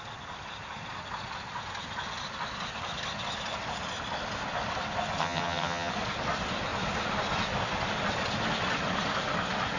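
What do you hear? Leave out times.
Steam-hauled passenger train passing across the valley.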